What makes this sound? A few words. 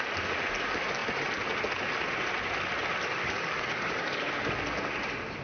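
applause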